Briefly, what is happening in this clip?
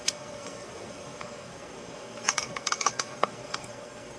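Liquid poured from a glass jar through a funnel into a glass bottle as it fills.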